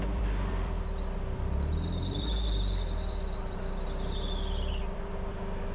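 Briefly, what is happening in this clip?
A lifted off-road 4x4 runs at low revs with a steady whine.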